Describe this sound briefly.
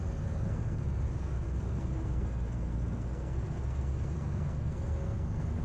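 Vintage snowcat's engine running on the move, heard from inside its cab: a loud, steady low drone whose pitch drifts up and down a little.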